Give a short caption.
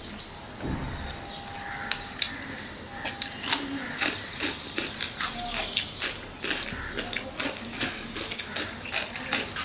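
Close-up mouth sounds of chewing raw cucumber slices.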